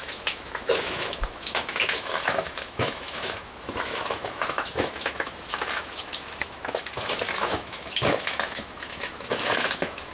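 Footsteps scuffing and crunching on a gritty stone floor, an irregular run of short crunches and clicks in a small, enclosed space.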